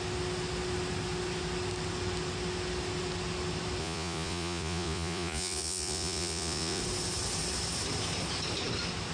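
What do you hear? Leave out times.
Hankyu train's sliding passenger doors closing.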